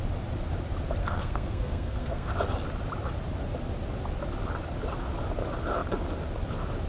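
Water sloshing and splashing in a shallow rice-field channel as hands work a cloth fish-trap net below the surface, in small clusters of splashes, with a steady low wind rumble on the microphone.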